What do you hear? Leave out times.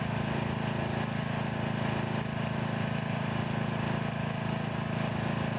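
Engines running steadily at a constant speed: a Kubota mini excavator's engine working as it digs and loads soil, alongside a small motorised muck-truck dumper.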